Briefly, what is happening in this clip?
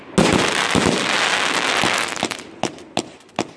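A 36-shot fireworks cake firing: a rapid, uneven series of sharp bangs, launch thumps and bursting reports, with hissing between them.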